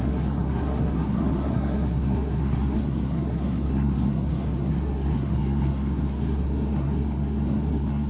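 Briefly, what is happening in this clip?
AT-6 Texan's Pratt & Whitney R-1340 nine-cylinder radial engine and propeller running steadily at takeoff power during the takeoff roll, heard from inside the cockpit.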